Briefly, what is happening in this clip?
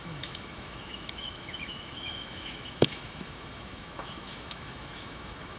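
DeMarini Geezer softball bat striking a lobbed softball.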